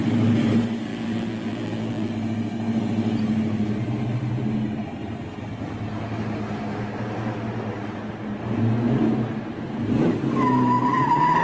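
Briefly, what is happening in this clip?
Custom 1965 Chevy Impala's 377 Chevrolet V8 with dual four-barrel carburetors revving and running as the car drives and turns.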